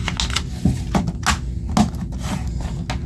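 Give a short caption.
Plastic Blu-ray cases and a cardboard slipcover being handled and set down on a table: a string of sharp clicks and knocks with light rustling between them.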